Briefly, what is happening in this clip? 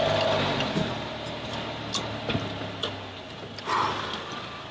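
Car engine started: a few sharp clicks.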